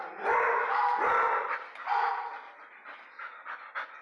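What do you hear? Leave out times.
Dog barking in a tiled kennel with metal gates.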